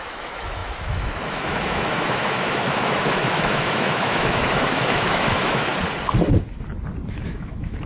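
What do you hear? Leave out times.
Small birds chirping over wind rumbling on the microphone.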